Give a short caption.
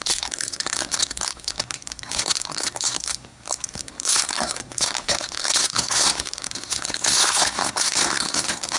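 A 2013 Elite football card pack's foil wrapper being torn open and crinkled by hand: dense, irregular crackling.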